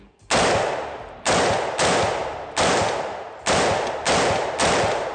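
About eight semi-automatic shots from a 7.5-inch-barrel AR-15 pistol firing 55-grain 5.56 full metal jacket through a SilencerCo ASR-mounted muzzle device. The shots come unevenly, half a second to a second apart, each a sharp report with a long fading tail. The blast is extraordinarily harsh: the very short barrel leaves propellant still burning outside the muzzle.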